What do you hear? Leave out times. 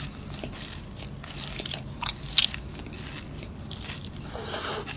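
Close-up eating of cheese kunafa: chewing and crunching of the crisp shredded-pastry crust with wet mouth sounds, and crackling as pieces are pulled apart by hand.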